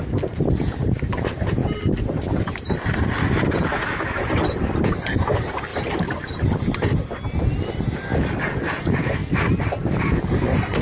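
Wind buffeting the microphone aboard a small boat at sea, with scattered short clicks and knocks.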